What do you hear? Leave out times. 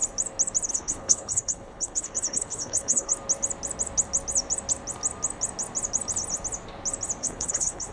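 A cat's toy mouse chirping like a bird.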